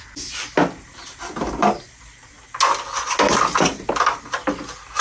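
Handling noise from a Festool CT Mini extractor's plastic housing and power cord being moved about: scattered knocks, clicks and rubbing, busiest about three seconds in.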